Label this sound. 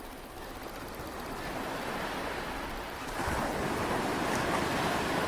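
ocean waves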